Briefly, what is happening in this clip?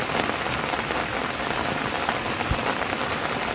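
Heavy rain falling steadily, a dense, even patter of drops.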